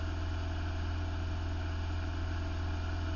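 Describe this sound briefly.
Piston engine and propeller of a single-engine light aircraft running steadily in cruise flight, heard inside the cabin as an even, deep hum.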